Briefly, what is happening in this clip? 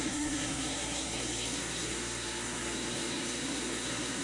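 Craftsman air compressor running: its electric motor and pump keep up a loud, steady hum with a strong pitched tone as it fills the tank.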